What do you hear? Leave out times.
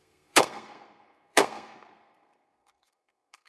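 AR-15 rifle firing single shots, each with a short echo.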